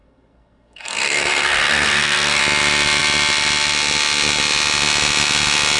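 Bauer brushless 2144C-B cordless SDS rotary hammer starting about a second in and running at full power, its hammer mechanism pounding the bit against a steel force-test fixture. It runs steadily and stops right at the end.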